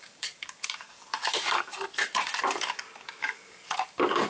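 Clear plastic packaging sleeve crinkling and crackling in irregular bursts as a small power bank is worked out of it by hand. The crackling comes in a busy run partway through, and there is a louder clatter near the end.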